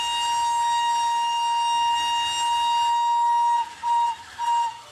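Steam locomotive whistle sounding one long steady blast that ends a little under four seconds in, followed by two short toots of the same pitch.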